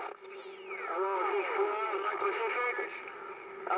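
CB radio receiving AM skip on channel 11 (27.085 MHz): a distant, static-laden voice comes through steady hiss, with a whistle sliding down in pitch over about two seconds.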